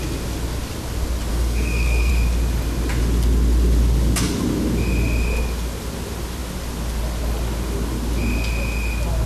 Mladinska, Maribor, Slovenia - midnight cricket, aeroplane